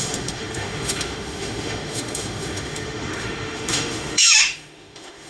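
Alexandrine parakeet giving one short, loud, harsh squawk near the end, over a low background rumble that stops just before the call.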